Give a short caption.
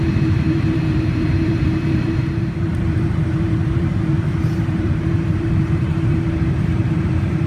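Boeing 787-9 jet engines at low taxi thrust, heard inside the cabin at a window seat: a steady rushing drone with a low hum.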